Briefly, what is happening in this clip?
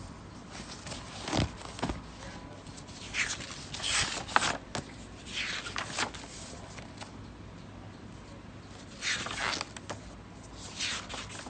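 Paper pages of a spiral-bound sketchbook being turned and handled: scattered brief swishes and rustles.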